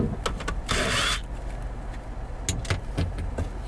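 Cordless DeWalt drill run briefly about a second in, backing a screw out of an air-conditioner cover, with a short rising whine. Clicks and knocks of handling come before and after it over a steady low rumble.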